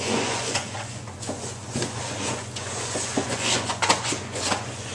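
Scattered rustling and light knocks of objects being handled and moved about, over a steady low hum.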